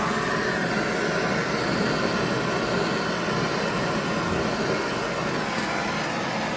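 Gas blowtorch burning with a steady hiss, its flame played onto a wasp nest.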